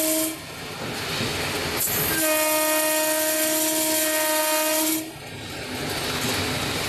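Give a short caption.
Electric locomotive's horn sounding two long steady blasts on a single note.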